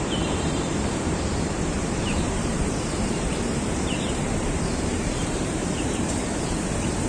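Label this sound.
wind and birds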